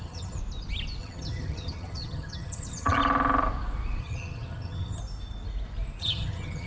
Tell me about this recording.
Großer Buntspecht, great spotted woodpecker (Dendrocopos major). I've heard quite a few this morning, but this one was special. He has choosen a nesting box for bats, high above in a tree, as a resonance box for his drumming performance. That made his sound definitely the most impressive and loudest one among the other woodpeckers here. And it was successful, after a few minutes, a female bird showed up and they left the tree together. (SD702, DPA4060)